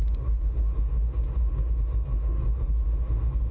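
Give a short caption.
Loud, steady wind rumble on the microphone of a camera mounted on a road bike's handlebars, riding at speed.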